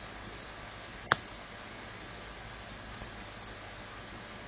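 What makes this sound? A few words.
cricket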